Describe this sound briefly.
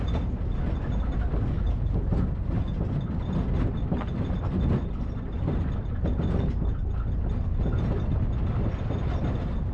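Moving vehicle's ride noise: a steady low rumble with frequent rattles and knocks, as over a rough road.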